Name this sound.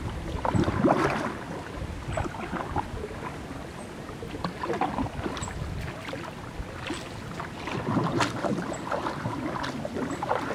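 canoe paddle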